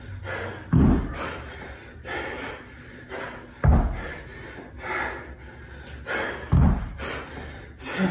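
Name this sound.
dumbbell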